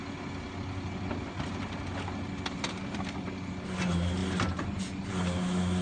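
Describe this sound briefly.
Labrie MSL garbage truck on a Freightliner chassis.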